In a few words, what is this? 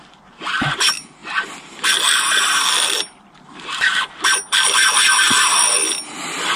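fishing reel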